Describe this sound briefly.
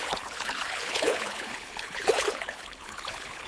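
Water flowing and gurgling, with an irregular rise and fall and a few small sharp clicks.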